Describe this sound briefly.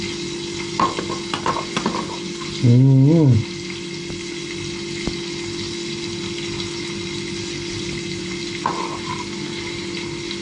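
A spoon clicks a few times against a small plastic cup as garlic is spooned onto yogurt. Underneath is the steady sizzle of oil heating in a pan for the topping.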